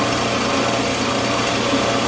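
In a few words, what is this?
metal lathe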